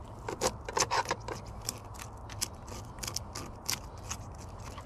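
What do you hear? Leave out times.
Metal spoon scraping the scales off a fish on a plastic cutting board, in quick, irregular strokes with small clicks and rasps.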